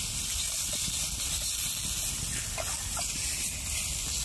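Sausages sizzling as they fry in a metal lunchbox lid used as a frying pan: a steady hiss with a few crackles and pops, the loudest near the end.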